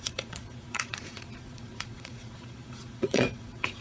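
Small scattered clicks and taps of paper die-cuts and a liquid glue applicator being handled on a work mat, with one louder tap about three and a half seconds in. A faint steady low hum lies underneath.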